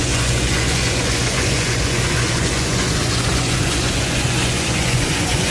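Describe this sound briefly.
Plaza fountain jets spraying and splashing onto the pavement: a steady hiss with a low hum underneath.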